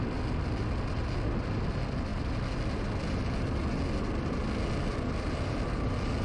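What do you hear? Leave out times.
Steady wind rumble on the microphone of a camera moving along a road, with road and traffic noise underneath.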